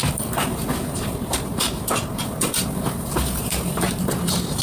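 Scattered faint clicks and crinkles of a small packet being handled while it resists opening, over a steady low hum.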